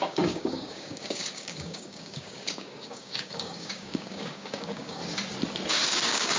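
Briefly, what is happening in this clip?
Scattered clicks and knocks of things being handled.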